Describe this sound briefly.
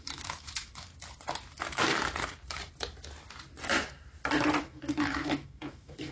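Hard plastic being handled: a string of irregular sharp clicks, taps and rustles as new Landi Renzo LPG injectors are taken out of their clear plastic cases and pressed into the injector rail.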